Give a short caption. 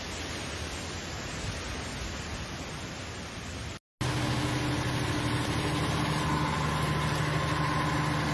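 Hurricane wind and driving rain as an even rushing noise.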